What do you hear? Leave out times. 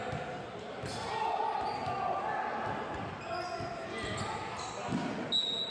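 Basketball game in a large gymnasium: a basketball bouncing on the hardwood floor among players' and spectators' voices, all echoing in the hall.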